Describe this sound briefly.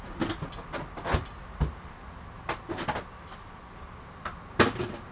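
Scattered knocks and clicks of hard objects being handled and set down, about half a dozen in all.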